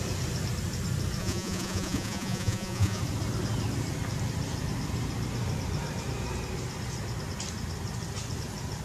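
A steady low engine rumble, with a fast, even, high-pitched insect pulsing running above it.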